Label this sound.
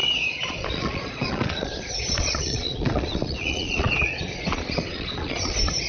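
bird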